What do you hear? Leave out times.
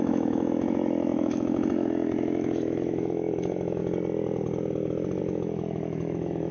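Falcon two-stroke chainsaw engine running steadily.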